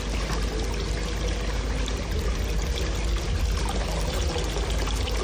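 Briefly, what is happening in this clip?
Water poured from a wooden ladle into a stone basin, trickling and splashing, over a low rumble.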